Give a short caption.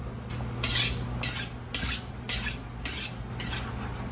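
Chef's knife chopping cilantro and bell peppers on a bamboo cutting board.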